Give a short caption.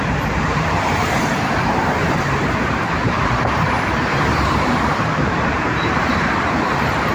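Steady city street traffic noise: the continuous hum of cars and other road vehicles passing, with a couple of brief clicks.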